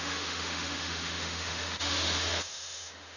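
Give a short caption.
Compressed air from a tow-behind air compressor blasting through a pipe stuck into a well casing, a loud rushing hiss as the residual water at the top of the well is blown out during winterization.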